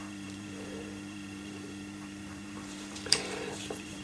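Steady low hum of room tone. About three-quarters of the way in comes a sharp click and a moment of light rattling as one pastel pencil is set down and another picked up.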